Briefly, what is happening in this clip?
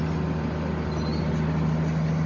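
Komatsu D155A bulldozer's diesel engine running steadily.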